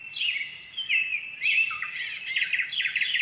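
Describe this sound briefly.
Small wild birds chirping and singing in quick twittering runs of notes, almost without pause.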